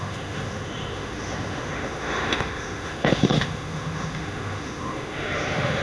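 Pliers and stiff wire clicking as wire rings are bent: a small click about two and a half seconds in, then two sharp clicks in quick succession a second later. Steady insect chirring runs underneath.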